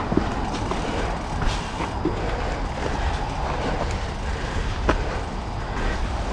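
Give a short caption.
Mountain bike rolling fast down a dirt and rock trail: the bike rattles over the bumps, with tyre and rushing-air noise.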